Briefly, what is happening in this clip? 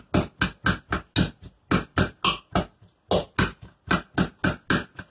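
A big fork mashing avocados in a mixing bowl, striking the bowl in quick, even knocks.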